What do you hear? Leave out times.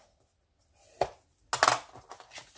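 Bone folder and scrapbook paper being handled on a plastic scoring board.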